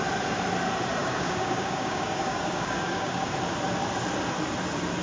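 Manila LRT Line 1 3G (1200-class) light-rail train running past at close range on the elevated track: a steady rumble and rush of wheels on rail with a faint steady whine through it.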